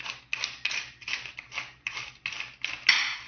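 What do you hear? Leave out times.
Wooden pepper mill grinding black pepper.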